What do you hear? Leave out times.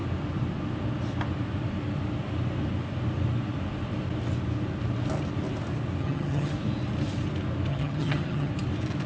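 Steady low machine hum with a constant tone, unchanging throughout, along with a few light clicks and taps as a tractor's spin-on fuel filters are handled and taken off.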